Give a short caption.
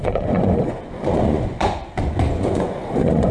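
Skateboard wheels rolling back and forth across a wooden mini ramp.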